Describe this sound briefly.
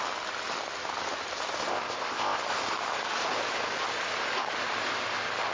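Blizzard wind rushing over the camcorder microphone, with irregular crunching of footsteps in deep snow.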